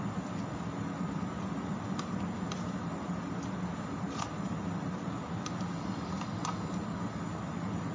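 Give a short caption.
Steady droning hum of running kitchen machinery, with occasional light clicks of a spoon on a plastic plate.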